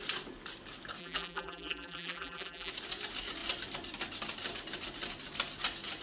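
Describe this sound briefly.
Wire balloon whisk beating a mascarpone, egg-yolk and sugar mixture by hand in a glass bowl: a steady run of rapid ticks and scrapes as the wires hit the glass.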